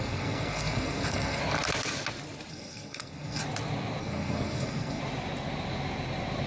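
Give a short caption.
A steady low background rumble.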